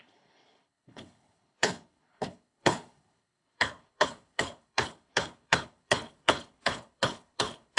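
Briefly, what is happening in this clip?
Hammer blows on metal, knocking at a seized shaft adapter in a TaylorMade SIM driver head. A few separate strikes come first.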